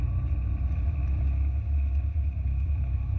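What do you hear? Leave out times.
Side-by-side UTV engine running steadily under load while driving through a flooded creek.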